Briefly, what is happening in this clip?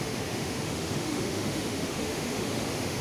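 Fast mountain river rushing over rapids: a steady roar of white water.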